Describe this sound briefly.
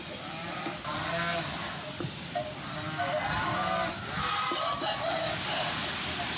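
Diced tomatoes frying and sizzling in a frying pan, stirred and scraped with a wooden spatula.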